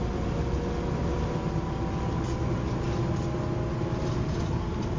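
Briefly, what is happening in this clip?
Cummins ISL9 diesel engine and drivetrain of a NABI 40-SFW transit bus, heard from inside the cabin near the back while cruising at highway speed: a steady low rumble with light rattles.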